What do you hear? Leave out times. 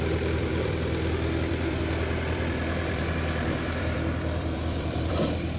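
Force Balwan tractor's diesel engine running steadily under load while it drives a rotary tiller through the soil.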